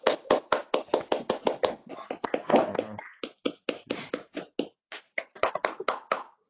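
Hands clapping in a quick, even run of about five claps a second, with brief pauses near the middle, thinning out to a few scattered claps near the end.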